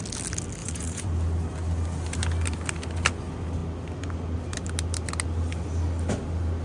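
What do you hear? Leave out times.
Plastic food packaging crinkling and clicking as tofu packs and a bag of sugar are handled and taken off shelves, over a steady low hum.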